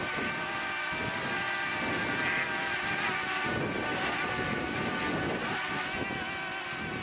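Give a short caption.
Quadcopter drone's propellers buzzing in a steady whine made of several tones at once.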